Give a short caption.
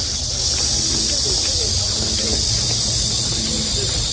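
Cicadas in a steady, very loud chorus: one unbroken high buzz, with a low rumble underneath.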